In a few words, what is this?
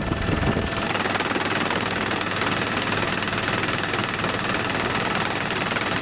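helicopter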